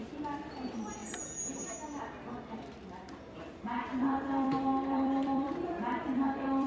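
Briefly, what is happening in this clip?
Electric passenger train pulling into a station platform, its wheels clacking over rail joints and its brakes squealing high as it slows to a stop.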